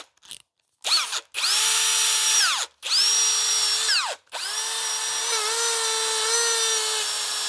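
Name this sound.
rotary tool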